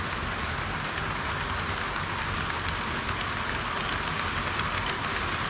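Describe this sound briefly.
HO-scale model train rolling along the track.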